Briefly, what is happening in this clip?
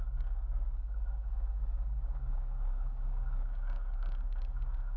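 Sportfishing boat's engines running steadily underway: a constant low drone with a mid-pitched hum over it, unchanging throughout.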